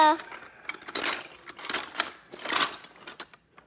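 Plastic toy food and play dishes clacking and rustling as they are rummaged through, in three short runs of clatter about a second apart.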